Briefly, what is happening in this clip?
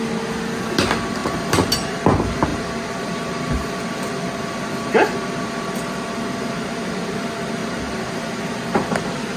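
Metal tools and parts handled on a steel workbench: a few scattered clunks and clinks.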